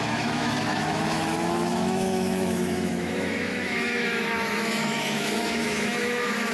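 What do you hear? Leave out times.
Several mini stock race cars' four-cylinder engines running flat out on a dirt oval, revving up and down through the turns, their pitch rising and falling as each car passes.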